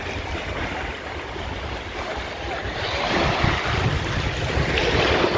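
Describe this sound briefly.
Small waves lapping and washing at the water's edge of a sandy beach, with wind on the microphone.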